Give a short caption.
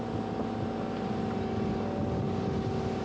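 Kubota U35-4 mini excavator's diesel engine running steadily under load while its Express Steel hydraulic brush cutter mows cattails and brush.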